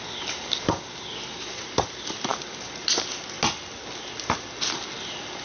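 A basketball hitting the hoop and bouncing on the ground: four sharp thuds spread about a second apart, with a few lighter knocks between.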